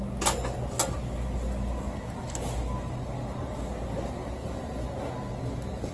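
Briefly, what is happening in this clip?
Metal shopping cart rolling across a store floor: a steady low rumble from the wheels with a handful of sharp rattling clanks from the loaded wire basket.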